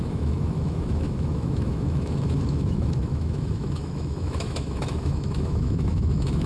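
Small battery-powered Seagrave ride-on fire truck driving along an asphalt street: a steady low rumble of its motor and tyres, with a few light clicks about four and a half seconds in.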